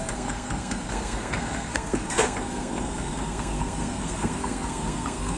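Steady hum of an engine idling, with a few faint clicks and one brief louder sound about two and a half seconds in.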